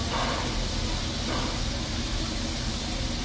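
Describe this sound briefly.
The Walter E. Disney narrow-gauge steam locomotive standing with steam up: a steady hiss of steam over a low hum.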